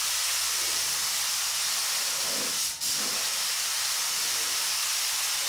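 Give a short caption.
Iwata Airgunsa gravity-feed spray gun with a 1.3 mm tip spraying clear coat.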